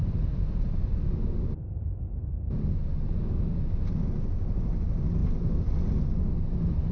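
Flight-deck noise of a Boeing 737-800 on its takeoff roll: its CFM56 engines at takeoff thrust and the rumble of the wheels on the runway, a loud, steady noise heavy in the low end. About one and a half seconds in it briefly turns duller and quieter for about a second.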